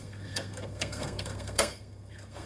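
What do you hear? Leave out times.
Small clicks and light rattles of lawnmower handle fittings (a wire pigtail cable clip, washer and bolt) being handled and fitted by hand on the handle tube.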